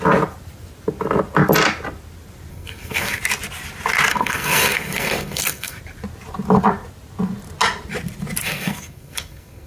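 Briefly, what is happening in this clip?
Handling noise from metal lathe accessories in cardboard trays: scattered light knocks and clinks.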